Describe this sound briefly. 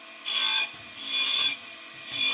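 Skew chisel cutting a spinning wooden spindle on a wood lathe.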